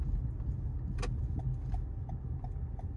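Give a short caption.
A car driving at low speed, heard from inside the cabin: a steady low rumble of engine and road noise.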